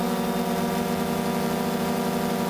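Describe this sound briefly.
DJI Phantom 2 quadcopter's propellers and electric motors buzzing steadily, heard close from on board the drone.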